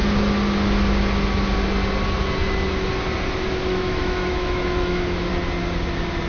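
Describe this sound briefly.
Seibu 2000 series field-chopper electric train heard from on board: the traction motors' whine, several pitches together, glides slowly down as the train slows, over steady wheel and rail running noise. The motor pitch runs high for the speed, which the recordist puts down to freshly trued wheels.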